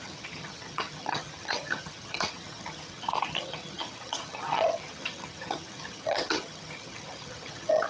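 Domestic cats eating from a plastic bowl. Faint, irregular clicks and crunches of chewing and mouthing food, a few scattered each second.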